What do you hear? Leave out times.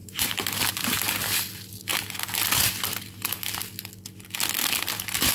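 Small plastic zip-lock bags of round diamond-painting drills crinkling and rustling as they are handled, in irregular bursts with short pauses.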